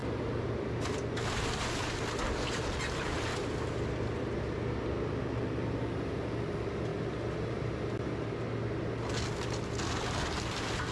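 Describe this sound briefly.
Takeuchi TB2150 excavator's diesel engine running steadily under load while its bucket and thumb tear into a wooden house. Timbers crack, splinter and crash down in several bursts.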